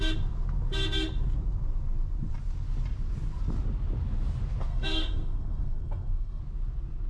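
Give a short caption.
Car horn tooting.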